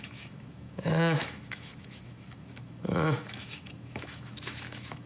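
Sheets of paper being handled and laid flat, faint rustling and light taps, with two short voiced sounds, a hum or murmur each, about a second and about two and a half seconds in.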